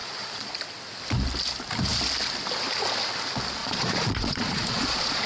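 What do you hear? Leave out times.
Small waves lapping against a kayak's hull on calm sea, over a steady high hiss.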